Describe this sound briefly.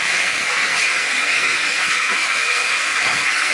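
Steady hiss of bubbling, running water from a 200-gallon aquarium's filtration and aeration.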